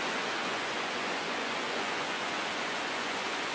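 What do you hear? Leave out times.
Steady, even hiss with no tune, beat or voice in it.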